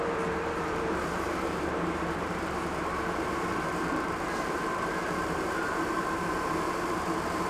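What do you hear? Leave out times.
Cologne line 16 light-rail tram running at speed, heard from inside the car: a steady rumble of wheels on rail with a faint, steady whine over it.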